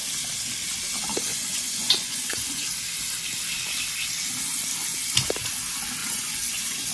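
Bathroom sink faucet running, a steady stream of water falling into the basin, with a few short clicks over it, the loudest about five seconds in.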